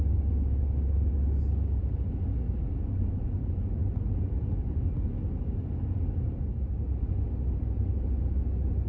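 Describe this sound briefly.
Road noise inside a moving car's cabin: a steady low rumble of tyres and engine at cruising speed.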